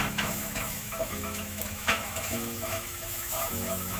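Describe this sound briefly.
Potato chips deep-frying in a pan of hot oil, sizzling steadily, while a spoon stirs the pot beside it.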